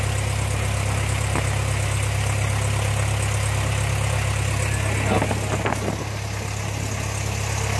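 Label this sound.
aircraft engine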